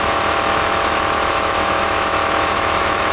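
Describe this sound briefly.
Steady drone of a light aircraft's engine and propeller in flight, heard from inside the RV-9A's cockpit: an even rushing noise with a constant hum, unchanging throughout.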